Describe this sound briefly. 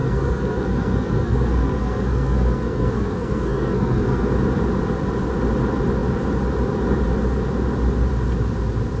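A Renault Clio RS 200's turbocharged 1.6-litre four-cylinder heard from inside the cabin at speed on track, with a steady rumble of road and tyre noise and no distinct breaks.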